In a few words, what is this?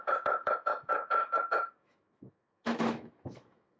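mortar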